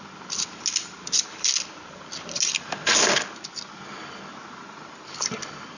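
British 20p coins clinking against one another as they are slid apart one at a time in the hand: a string of short metallic clicks over the first three seconds, the loudest just past three seconds, then a few faint clicks near the end.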